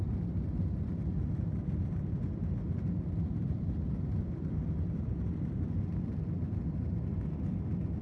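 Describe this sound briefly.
Airbus A321 cabin noise from a seat over the wing.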